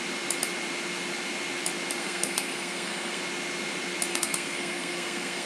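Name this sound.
computer mouse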